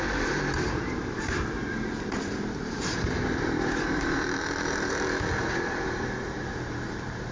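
Punches landing on a hanging heavy bag: about six sharp smacks, roughly one a second, stopping about five and a half seconds in. Under them a motor vehicle's engine runs steadily.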